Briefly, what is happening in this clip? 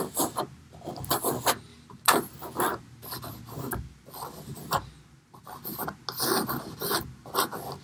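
Plastic painter's knife scraping and spreading thick white gesso across a canvas, in a run of short, irregular strokes with brief pauses.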